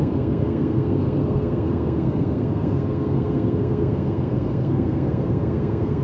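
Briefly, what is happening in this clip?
Steady in-flight cabin noise of a Boeing 737-700 heard from a window seat over the wing: the low, even roar of its CFM56-7B turbofan engines and the rushing air, with a few faint steady tones on top.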